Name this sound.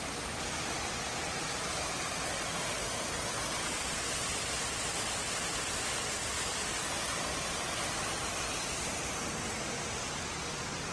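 waterfall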